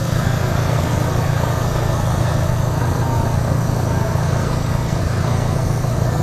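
Airbrush spraying paint in one continuous pass: a steady hiss of air and paint, with a low hum from its air compressor beneath.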